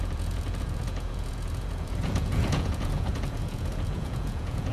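Scania double-decker bus in motion, heard from its upper deck: a steady low diesel engine hum with road and body noise, swelling louder for a moment about halfway through.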